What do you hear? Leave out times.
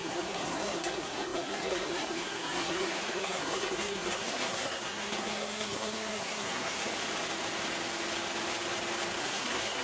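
A 2001 Ford Escort ZX2's 2.0-litre four-cylinder engine, heard from inside the cabin during hard track driving, its pitch climbing several times under acceleration and falling back between climbs, over heavy wind and road noise.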